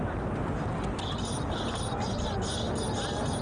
Richmond Terrace, Brighton, Vereinigtes Königreich - Brighton - the Level - sounder preperation
In Brighton at the Level - a public playground - here a short recording of the preperation of a group of art students for their presentation at the Brighton sound art festival
soundmap international:
social ambiences, topographic field recordings
South East England, England, United Kingdom, 18 March 2022